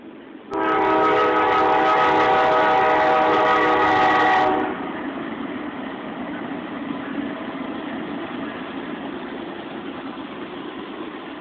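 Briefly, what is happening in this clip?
Diesel locomotive air horn of a Norfolk Southern intermodal freight train.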